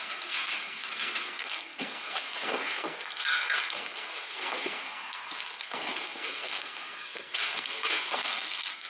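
Plastic-wrapped metal table legs rustling and crinkling as they are handled, with irregular knocks and clinks as they are set down on a wire-mesh shopping trolley; the loudest knocks come about three and a half seconds in and near the end.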